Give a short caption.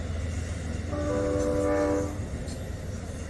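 Locomotive air horn blowing several notes at once, in an irregular run of blasts.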